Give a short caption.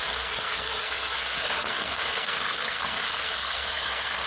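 Coconut gobies frying in a pan of hot oil: a loud, steady sizzle with crackling and spitting.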